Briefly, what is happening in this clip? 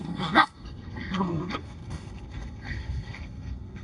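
Dogs at rough-and-tumble play: a handful of short, sharp barks scattered through, with lower growling and panting between them.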